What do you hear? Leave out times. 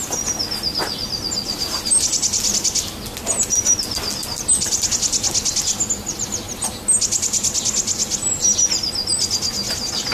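Songbirds singing.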